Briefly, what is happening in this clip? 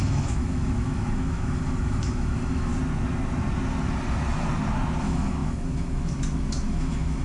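Dog wash station machinery running with a loud, steady low rumble and hum.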